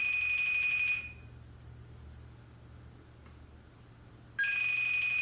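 iPhone playing the FaceTime outgoing-call ring through its speaker: two rings about a second long, roughly four and a half seconds apart, each a short lower note followed by a steady high tone. The call is still ringing unanswered.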